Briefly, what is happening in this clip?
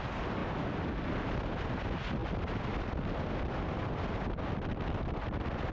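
Wind buffeting a GoPro's microphone at speed on a snowboard run: a loud, steady rush, mixed with the board scraping over snow.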